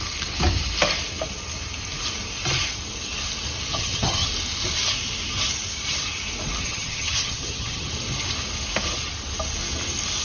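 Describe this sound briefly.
Boneless chicken pieces and sliced onion sizzling in oil in a frying pan.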